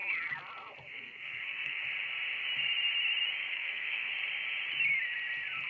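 Audio from a homebrew HF-642 SSB transceiver's receiver: a brief snatch of single-sideband voice fades into steady band hiss. A steady whistle follows, and near the end a whistle steps down in pitch.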